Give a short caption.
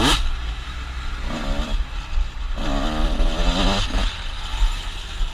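Off-road vehicle engine revving up and down over and over on a rough trail, with wind buffeting on the helmet microphone and clattering over bumps.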